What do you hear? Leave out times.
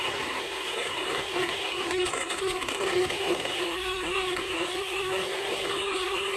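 Electric hand mixer running, its beaters whipping cocoa powder into whipped cream and condensed milk.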